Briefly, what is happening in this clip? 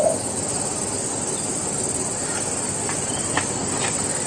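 Dove cooing.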